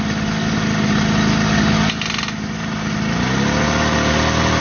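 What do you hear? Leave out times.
Hydraulic drive of a homemade 1/8-scale Cat 390F RC excavator running with a steady whine.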